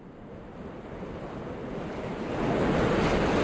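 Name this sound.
train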